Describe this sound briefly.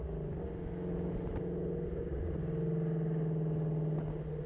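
Exhaust of a Ford Mustang Shelby GT350's 5.2-litre flat-plane-crank V8, heard at the tailpipes on the stock exhaust while driving. The note holds steady while cruising and rises briefly a few times with the throttle.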